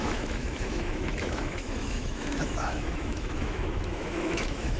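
Mountain bike rolling fast down a dirt trail: steady wind rush on the microphone over the rumble of knobby tyres on packed dirt, with scattered clicks and rattles from the bike.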